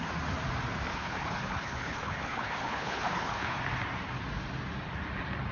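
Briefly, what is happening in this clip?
Road traffic on a bridge roadway, with a vehicle passing.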